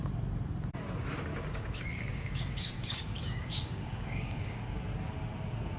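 Baby monkey squealing: four short, shrill cries in quick succession about two and a half seconds in, with fainter high chirps before and after.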